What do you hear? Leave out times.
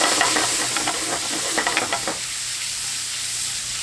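Food sizzling steadily in a hot frying pan.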